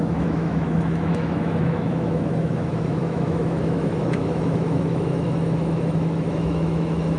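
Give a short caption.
TBM 850's PT6A-66D turboprop engine and propeller droning steadily, heard from inside the cockpit.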